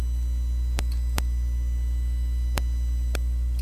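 Steady low electrical hum, with a few faint clicks scattered through it.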